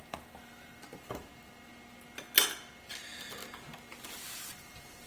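A few soft clicks and taps of a plastic measuring spoon and a cream carton being handled, the sharpest about two seconds in, over a faint steady hum.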